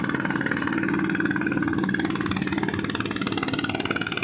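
A boat engine running steadily with a fast, even beat, easing off slightly in the second half.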